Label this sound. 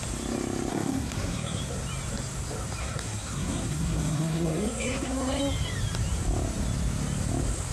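hyena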